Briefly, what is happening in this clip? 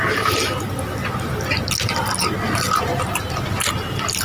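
Eating by hand: fingers mixing rice with fish curry on a plate, and chewing, heard as faint, irregular wet clicks and smacks.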